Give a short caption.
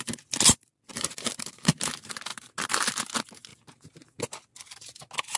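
Plastic snack wrappers and clear plastic bags rustling as they are handled and packed, in long runs with quieter gaps.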